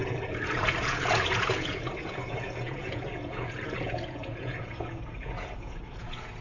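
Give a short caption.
Greasy water draining out of a stainless steel kitchen sink, swirling down the plughole in a whirlpool.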